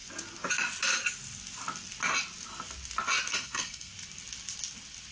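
Perforated stainless-steel spatula stirring and scraping chicken pieces, onion and capsicum in a non-stick pan, over a steady sizzle of frying. A handful of short scraping strokes come in small clusters.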